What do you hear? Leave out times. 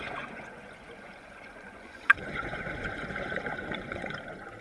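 Scuba diver breathing through a regulator underwater.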